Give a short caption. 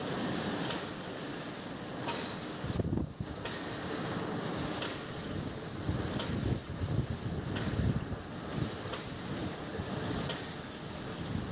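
Steel-strip coiling machinery running: cold-rolled steel strip winding onto a belt-driven recoiler, a loud steady mechanical din with frequent clanks and knocks.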